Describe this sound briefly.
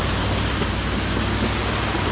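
A four-wheel drive's engine pulling steadily through a river crossing, with water splashing and washing around it.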